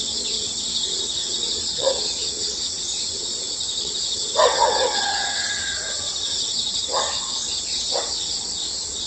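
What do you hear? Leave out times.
Dawn chorus in the countryside: a steady, high-pitched chorus of insects runs throughout.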